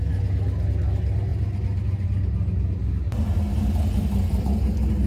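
Low, steady rumble of V8 car engines running at low speed. After a cut a little past three seconds, the engine sound steadies into a drone with a clear pitched tone.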